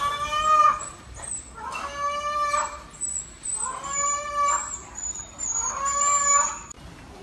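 An animal crying out in distress, four long drawn-out cries about two seconds apart, taken by the uploader for the pitiful cries of an animal being slaughtered. A single sharp click comes near the end.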